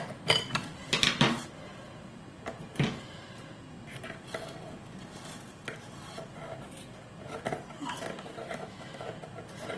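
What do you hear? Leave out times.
Scattered clicks, taps and scratchy scrapes as a metal pick and brush work carded fleece off the wire teeth of a wooden drum carder.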